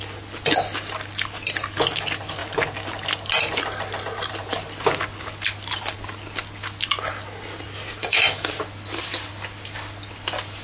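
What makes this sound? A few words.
fork and plate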